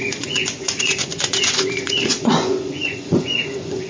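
A small kitchen knife cutting into a crisp head of cabbage: a rapid crackle of snapping leaf cuts in the first couple of seconds, then a single knock. A bird chirps repeatedly in the background.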